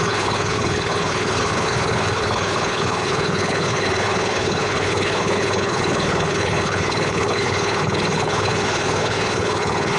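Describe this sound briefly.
Boat engine running steadily at an unchanging speed.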